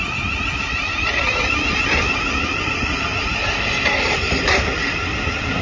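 Thameslink Class 700 electric multiple unit pulling away slowly, its traction equipment giving a high whine in several steady tones over a low rumble of wheels on rail, with a couple of faint clicks.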